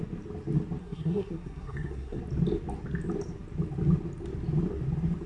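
Electrolyte gurgling as it drains from the plastic reservoir down the tubes into the HHO dry cell, filling it. Irregular low gurgles come about twice a second.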